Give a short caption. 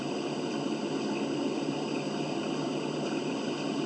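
Steady, faint hiss and hum of room tone, with no distinct events.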